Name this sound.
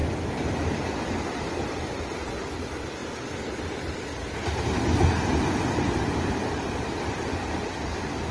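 ocean waves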